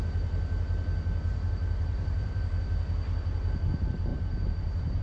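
Steady low rumble of a diesel locomotive, an EMD SD45-2 with a 20-cylinder engine, working slowly as it heads into the yard.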